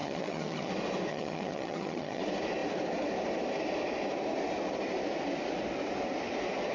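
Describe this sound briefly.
LMS Jubilee class three-cylinder 4-6-0 steam locomotive 45596 Bahamas approaching and running through at speed with a train of coaches.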